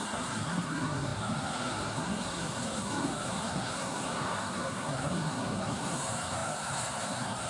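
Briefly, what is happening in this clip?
Embraer E-Jet airliner's twin turbofan engines running at low taxi power as the plane rolls past: a steady whine over a continuous rumble.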